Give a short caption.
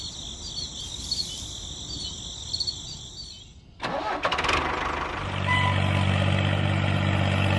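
Tractor engine sounds: a few clicks.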